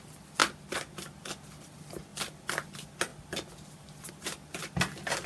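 A tarot deck being shuffled by hand: a run of irregular card snaps and flicks, a few a second, with a sharper snap about half a second in and another near the end.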